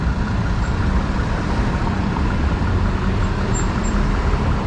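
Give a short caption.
Road traffic at a city intersection.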